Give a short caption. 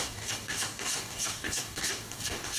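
A tarot deck being shuffled by hand.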